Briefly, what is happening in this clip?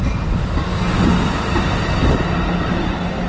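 Amtrak Pacific Surfliner bilevel passenger cars rolling slowly past alongside the platform: a steady low rumble of wheels and running gear, with a few sharp clicks and clunks from the wheels on the rails.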